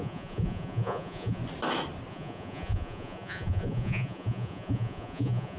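Dry-erase marker writing on a whiteboard: irregular soft strokes and scrapes. A steady high-pitched whine runs underneath, and there is one sharp click about two seconds in.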